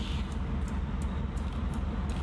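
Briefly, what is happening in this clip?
Diesel locomotive engine idling with a steady low rumble.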